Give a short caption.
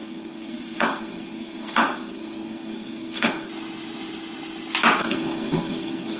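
Cleaver slicing button mushrooms on a wooden cutting board.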